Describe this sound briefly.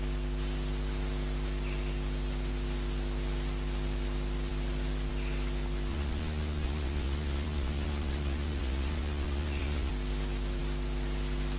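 Steady electrical mains hum with a background hiss, unchanging throughout.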